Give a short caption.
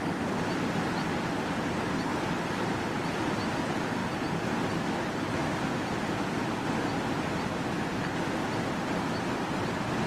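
Fast-flowing creek rushing steadily: an even, unbroken sound of running water that does not let up.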